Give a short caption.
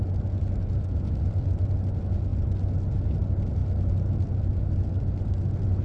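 Steady low drone inside a vehicle's cabin at highway speed: engine and tyre noise on a wet road.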